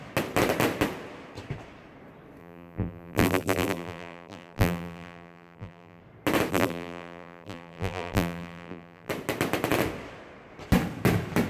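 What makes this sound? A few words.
fireworks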